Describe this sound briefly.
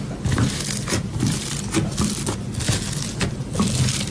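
Fingers pressing and squishing slime.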